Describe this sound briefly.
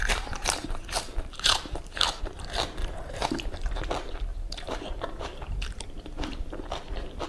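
Close-miked crunching and chewing of crispy batter-fried chive pakoras (nakuppi bora) and rice, eaten by hand, with many small crisp crunches.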